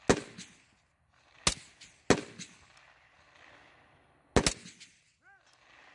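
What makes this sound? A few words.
rifle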